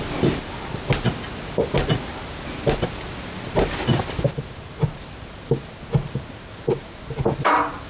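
A broad steel noodle knife chopping down through folded udon dough onto a wooden cutting board. Each cut gives a soft knock, a bit more than one a second, in a steady rhythm.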